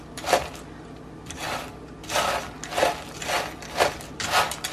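Slotted wooden spatula stirring a skillet of roasted, salted piñon nuts: the shells rattle and scrape against each other and the nonstick pan in repeated strokes, about two a second in the second half.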